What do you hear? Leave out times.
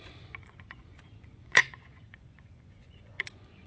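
Handling clicks and knocks from a Crosman 761XL air gun's metal parts and a pair of pliers gripping its receiver during reassembly.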